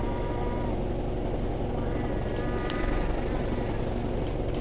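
Washing machine with its drum spinning fast: a steady rumble with a high whine that fades out about a second in and returns briefly in the middle, and a few light ticks near the middle and the end.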